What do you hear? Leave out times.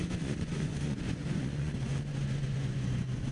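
Suzuki GSX-S1000's four-cylinder engine running at speed, its note falling steadily as the bike slows from around 128 to about 80 km/h, with wind rushing over the microphone.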